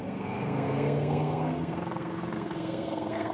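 Car engine running and being revved, rising in pitch and loudness about half a second in, then settling back.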